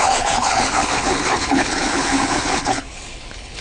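Garden hose spray nozzle jetting water into a plastic bucket to rinse it: a steady hiss that cuts off about three seconds in.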